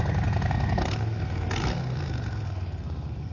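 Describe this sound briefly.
Harley-Davidson Low Rider's 1745 cc Milwaukee-Eight 107 V-twin idling.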